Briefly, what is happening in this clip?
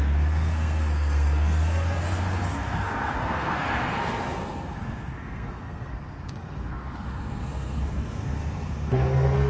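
Road traffic on a busy multi-lane street: cars swishing past one after another.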